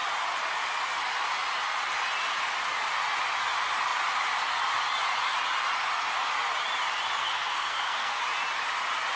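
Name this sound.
audience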